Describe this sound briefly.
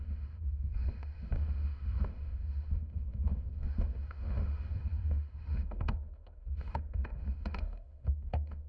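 Mountain bike rolling over a rocky trail, heard from a microphone mounted on the bike by the front wheel: a steady low rumble of vibration and wind on the microphone, with frequent sharp clicks and knocks as the tyres strike the stones.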